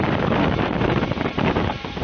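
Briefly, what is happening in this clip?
Steady, fluttering rush of wind buffeting the microphone.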